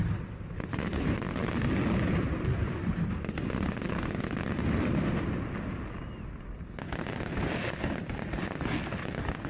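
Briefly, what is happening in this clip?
Fireworks display: aerial shells bursting in rapid, overlapping booms.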